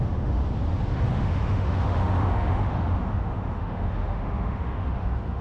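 Motorcycle running steadily at road speed, its engine sound mixed with road and wind noise.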